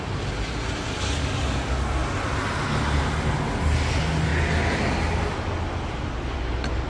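Aerosol cleaner hissing in short sprays into a car's opened air intake, over a steady low rumble, with one sharp click near the end.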